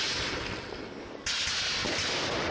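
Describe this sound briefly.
Display fireworks going off in quick succession.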